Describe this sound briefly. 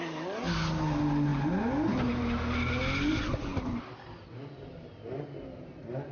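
Nissan S14 drift car's RB25 NEO engine revving hard, its pitch climbing and dropping again and again, with tyres squealing as the car drifts.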